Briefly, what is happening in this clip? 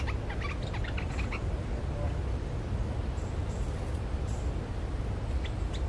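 Bulbul calling.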